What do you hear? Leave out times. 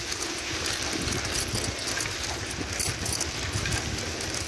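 Light metallic jingling and scattered clicks over a low rumble of wind and handling noise.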